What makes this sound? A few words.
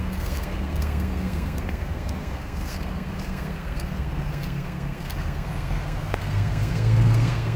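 vehicle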